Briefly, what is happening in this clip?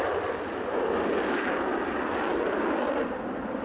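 Twin J79 turbojet engines of an F-4EJ Kai Phantom II running at takeoff power as it rolls down the runway and rotates.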